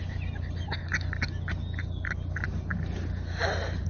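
A donkey's lips and teeth rubbing and squeaking on a car's window glass as it mouths at it: a quick run of short squeaks from about a second in to about three seconds in.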